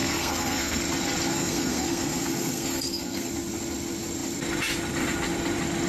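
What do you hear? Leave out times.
Belt-driven flywheel power press and its electric drive motor running steadily: a continuous loud machine hum with a couple of light clicks.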